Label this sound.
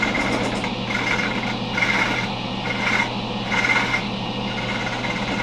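wood lathe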